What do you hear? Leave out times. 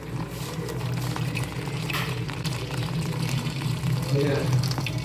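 Hot milk tea poured through a steel tea strainer into a pot, a steady bubbling, splashing liquid sound over a low steady hum.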